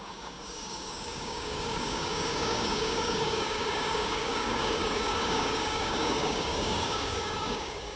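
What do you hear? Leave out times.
Electric multiple unit passing at speed beneath the listener.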